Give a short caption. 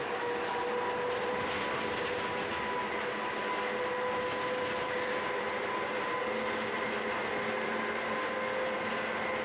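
Tateyama Tunnel Trolleybus running through its tunnel, heard from the cab: a steady electric whine of several held tones over even tyre and running noise.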